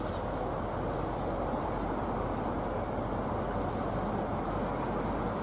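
Queensland Rail 2400 class Clyde diesel locomotives running as they approach at slow speed, a steady engine noise growing slightly louder.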